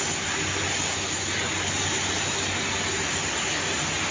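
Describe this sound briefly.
Compressed-air paint spray gun hissing steadily while spraying paint, letting up briefly now and then, over a steady low hum.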